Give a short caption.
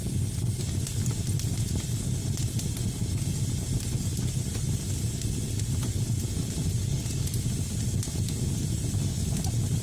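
Damp firewood burning in a fireplace: a steady hiss of moisture steaming out of the wood, with many small, irregular crackles and pops over a low rumble of flame.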